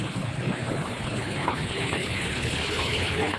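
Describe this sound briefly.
Busy street ambience: steady traffic noise from passing vehicles, with background voices and scattered short clicks and knocks.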